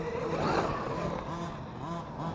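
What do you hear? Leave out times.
Large-scale RC trucks running: the 8S electric Losi DBXL-E and gas-powered Losi 5Ts, their motors revving up and down in pitch again and again, at times several at once.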